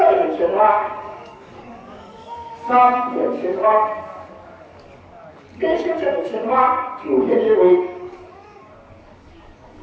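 A voice calling out three drawn-out phrases a few seconds apart, with quieter pauses between them.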